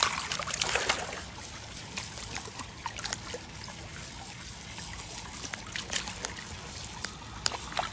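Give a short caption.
Small lake waves lapping and trickling at the water's edge, with frequent brief splashes.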